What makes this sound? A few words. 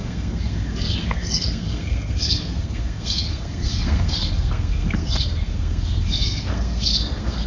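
bird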